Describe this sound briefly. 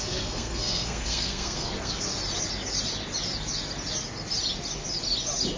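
A flock of small birds chirping continuously, a dense stream of short, high chirps overlapping one another, over a low background rumble.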